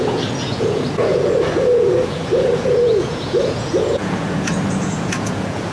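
A pigeon cooing, a repeated phrase of low soft notes that stops a little over halfway through, with small birds chirping faintly over it. A few sharp clicks follow near the end.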